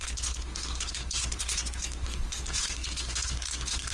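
Computer keyboard typing: a steady run of individual key clicks, several a second.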